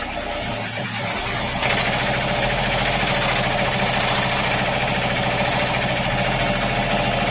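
Electric scroll saw running steadily, its reciprocating blade cutting through a small piece of balsa wood; the sound steps up in level about one and a half seconds in and then holds.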